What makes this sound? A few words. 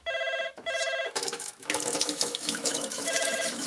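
telephone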